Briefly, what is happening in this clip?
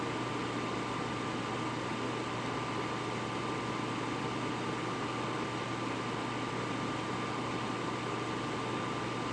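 Steady fan whir with a thin, high, unwavering whine, even and unchanging throughout.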